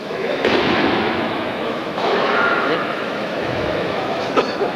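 Scuffling and rustling of martial-arts uniforms as a jujutsu arm lock is worked on a partner lying on the mat, with a single sharp slap or knock near four and a half seconds in.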